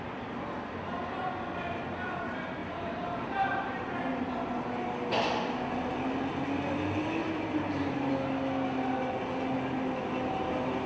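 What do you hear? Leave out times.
AAV-7A1 amphibious assault vehicle's diesel engine running, with its steel tracks clattering as it pivots on a steel deck. The engine note rises and falls with the throttle.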